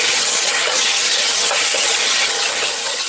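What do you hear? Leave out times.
Beef tripe (botti) sizzling as it fries in a pan and is stirred with a wooden spatula, with a few light knocks and scrapes of the spatula against the pan.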